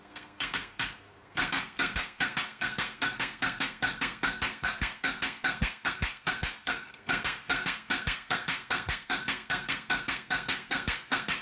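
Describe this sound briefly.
Two hand hammers striking a steel gyuto knife blade on a steel post anvil in alternation.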